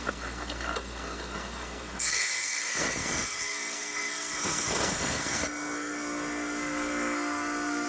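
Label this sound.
power tool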